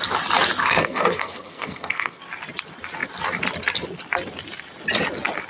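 Footsteps crunching on loose gravel at an uneven walking pace, with scattered small clicks from shifting stones.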